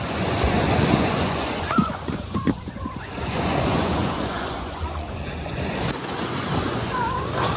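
Ocean surf breaking and washing up the shore, the rush of water swelling twice, about a second in and again about four seconds in.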